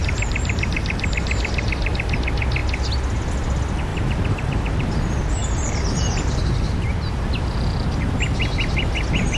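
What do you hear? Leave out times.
Songbirds singing, with scattered chirps and several rapid trills, over the steady low rumble of a car driving.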